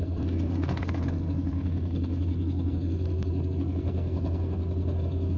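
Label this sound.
miniature train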